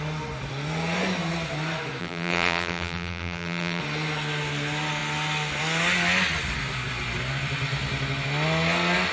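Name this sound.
snowmobile engine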